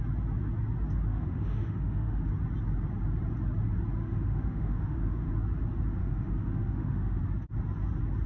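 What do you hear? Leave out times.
Steady airliner cabin noise at cruise: the continuous rush of airflow and jet engines heard from inside the cabin.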